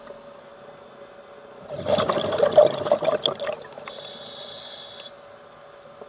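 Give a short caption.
Scuba diver breathing through a regulator underwater.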